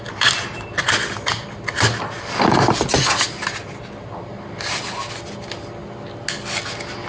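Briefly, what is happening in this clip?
Irregular scraping and cutting on the foam legs of a coyote taxidermy form as the mold flanges are trimmed off.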